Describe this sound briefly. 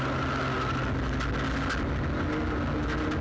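Four-cylinder engine of a front-wheel-drive sport compact race car running hard during a race, heard from inside the car: a loud, steady engine note whose pitch rises and falls a little through the turns.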